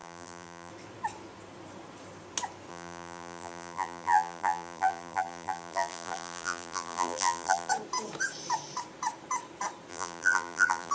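Four-week-old Labrador puppy whimpering: short whines falling in pitch, a few at first, then about two a second from about six and a half seconds in.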